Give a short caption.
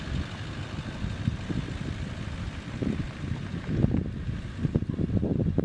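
1999 Ford F-250's 7.3-litre Power Stroke turbo-diesel V8 running.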